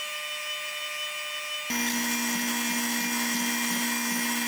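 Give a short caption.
Bridgeport milling machine running, its spindle driving a twist drill into bar stock: a steady machine whine with several fixed tones.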